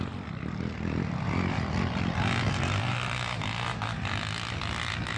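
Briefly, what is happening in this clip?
Sport quad ATV engine revving hard as it climbs a dirt hill past the listener.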